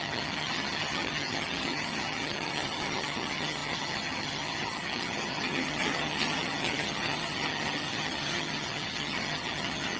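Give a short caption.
A freight train of open-top steel wagons rolling past on the near track: a steady, loud rumble of wheels on the rails.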